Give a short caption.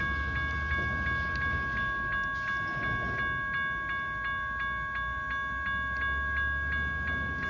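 Railroad crossing warning bell ringing on and on in quick, even strokes while the crossing is activated for an approaching train. Gusts of low wind rumble on the microphone come and go.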